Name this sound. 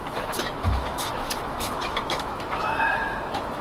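clicks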